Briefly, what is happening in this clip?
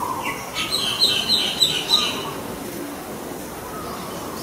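Birds chirping and calling faintly.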